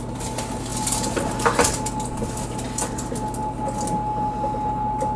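Light clinks and rustling of cake layers being handled on wire cooling racks and a foil-covered cardboard cake board, busiest about a second or two in, over a steady faint high-pitched hum.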